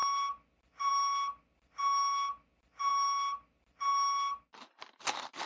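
Construction vehicle's reversing (backup) alarm: five steady single-pitch beeps, about one a second. Near the end, a few quick scraping strokes follow.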